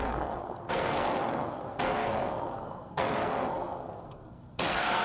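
Western Field rifle fired four times, about one to one and a half seconds apart. Each shot is very loud and trails off in a long echo off the walls of an indoor range.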